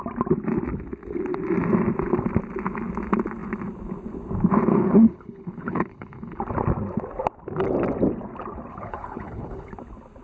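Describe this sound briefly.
Muffled underwater sound picked up by a camera held under the surface of a river: churning water with frequent irregular knocks and bumps as the swimmer moves, over a steady low drone.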